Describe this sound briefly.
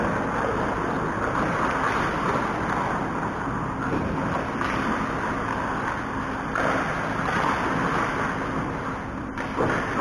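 Ice hockey play on a rink: a steady wash of skates on the ice and the arena's noise, broken by several sharp clacks and knocks.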